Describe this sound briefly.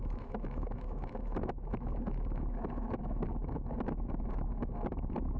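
Wind rushing over the microphone of a camera riding on a moving bicycle, a loud, steady, deep rumble, with frequent short knocks and rattles from the bike going over the road surface.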